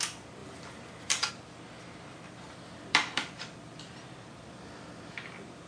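Screwdriver and screws clicking against the sheet-metal chassis of a Lenovo ThinkCentre Edge 92z all-in-one computer: a few sharp metallic clicks, spaced a second or two apart, with a quick cluster of them about three seconds in.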